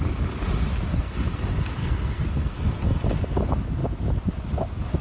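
Wind buffeting the microphone of a moving motorcycle, with the motorcycle's engine running underneath as it rides along.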